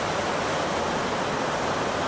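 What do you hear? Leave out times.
A steady, even rushing noise that holds at one level throughout, with no bird calls or other distinct sounds standing out.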